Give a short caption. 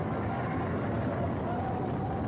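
Mine-train roller coaster running fast along its track, a steady loud rumble mixed with wind rushing over the microphone.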